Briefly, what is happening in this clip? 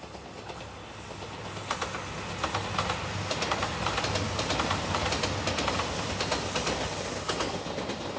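JR 2700 series diesel multiple unit train passing at speed.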